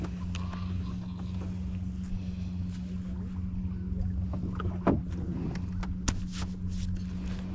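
Electric trolling motor running with a steady hum. A few light knocks and clicks sound on the boat, the loudest about four and a half seconds in.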